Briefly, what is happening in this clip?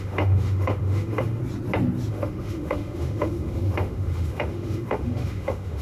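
Thin wooden rolling pin rolling out momo wrappers on a floured countertop.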